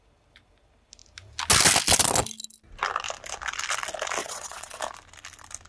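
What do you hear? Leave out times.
A car tyre rolling slowly over a series of objects, such as a hard plastic toy and crunchy snack sticks, cracking and crunching them in separate bursts, some short and sharp, some drawn-out crackles.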